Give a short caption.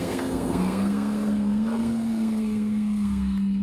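Nissan Patrol's diesel engine pulling at steady, held revs as the 4x4 drives through a shallow creek, with water splashing around the wheels.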